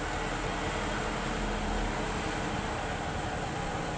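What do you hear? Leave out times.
Steady roadside traffic noise.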